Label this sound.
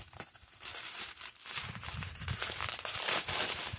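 plastic wrap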